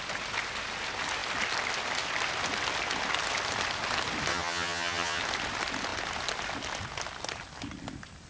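Large crowd applauding: dense, steady clapping that dies away near the end.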